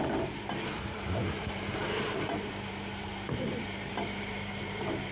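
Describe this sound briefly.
Chana daal poured into hot fried masala in a pressure cooker.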